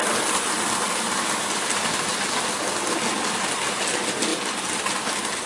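Bachmann OO-gauge LNER Robinson O4 model locomotive and its slate-loaded wagons running past on the layout track: a steady rolling rattle of wheels on rail with faint clicks, easing slightly near the end as the last wagons go by.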